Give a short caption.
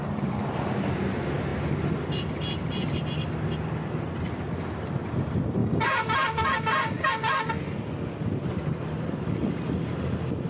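Steady engine and road drone heard from inside a moving bus.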